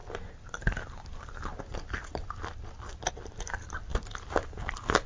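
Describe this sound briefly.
Close-miked crunching and chewing of shortbread cookies spread with a soft paste: an irregular stream of crisp crackles as the biscuit breaks up in the mouth, with a few louder crunches at bites.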